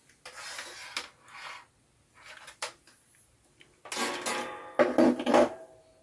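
A push-button unit with its contact block and metal mounting bracket being handled and set down on a desk: light rustling and a click, then a short clatter ending in three sharp knocks close together, followed by a faint ringing tone.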